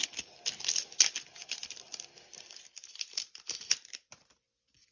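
Foil wrapper of a trading-card booster pack crinkling and tearing as it is handled and opened. The rustling is irregular, with sharp crackles, and stops after about four and a half seconds.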